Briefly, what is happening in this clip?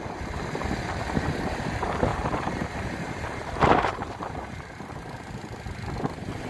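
Motorcycle riding on a dirt road.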